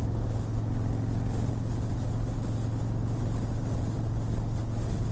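Harley-Davidson Breakout's V-twin engine running steadily at highway cruising speed, a constant low tone mixed with wind and road noise over the microphone.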